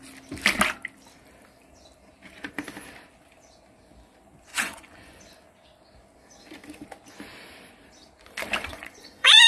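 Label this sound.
cat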